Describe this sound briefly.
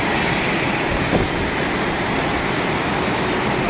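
Steady roar of a McDonnell Douglas MD-11F's three jet engines at idle as the freighter taxis onto the runway, mixed with wind noise.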